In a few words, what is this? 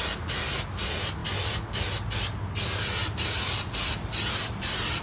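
aerosol can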